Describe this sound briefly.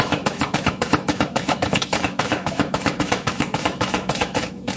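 A deck of cards shuffled by hand.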